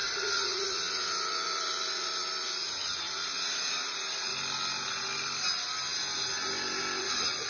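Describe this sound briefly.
Angle grinder with a cut-off wheel running steadily as it cuts through the metal casing of a small compressor, its whine wavering in pitch as the wheel bites into the cut.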